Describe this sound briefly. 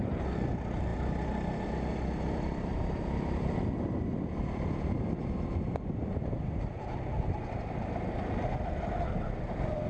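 Rental go-kart's 9 hp four-stroke engine running on board under load, its pitch rising and falling as the throttle is opened and eased through the corners.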